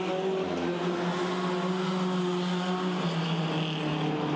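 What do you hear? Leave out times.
Several mini truck race trucks' engines running hard at racing speed, their overlapping pitches repeatedly rising and falling as the trucks accelerate down the straights and lift for the turns.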